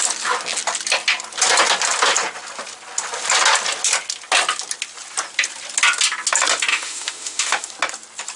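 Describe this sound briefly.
Irregular clicking, rattling and rustling of a Volkswagen Corrado's engine wiring harness as loose wires, plastic connectors and loom are pulled apart and sorted by hand.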